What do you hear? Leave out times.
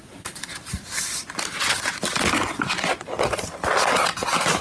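Pages of a ring-binder junk journal being turned and handled: paper and plastic rustling and crinkling in irregular bursts.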